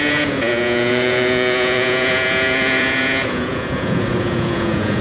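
Yamaha RX-King two-stroke motorcycle engine pulling under throttle while riding. Its pitch climbs, dips at a gear change about half a second in and climbs again, then falls as the throttle eases off about three and a half seconds in, and holds steady again near the end.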